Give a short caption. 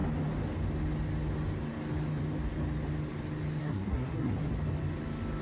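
Propeller bomber's piston engines droning steadily in flight.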